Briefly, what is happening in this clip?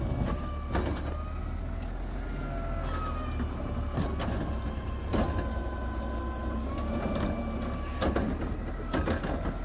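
Automated side-loader garbage truck working its lift arm: the diesel runs up under load as the hydraulic pump whines, its pitch rising and falling again and again, with repeated metallic clanks as trash barrels are gripped, tipped into the hopper and set back down.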